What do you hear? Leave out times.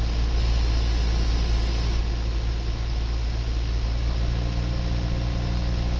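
Cessna 172 Skyhawk's piston engine and propeller droning steadily as heard inside the cabin on final approach.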